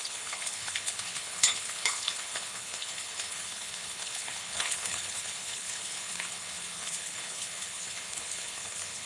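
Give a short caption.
Marinated chicken pieces frying in hot oil in a pan.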